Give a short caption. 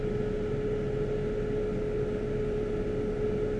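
Steady hum of a small motor running, with one constant mid-pitched tone that holds unchanged throughout.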